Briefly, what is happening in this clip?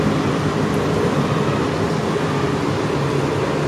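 A steady mechanical hum with a low drone, even in level throughout.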